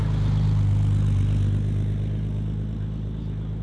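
Car engine running steadily at low revs, a deep even note with no rise or fall in pitch, slightly louder in the first second or two.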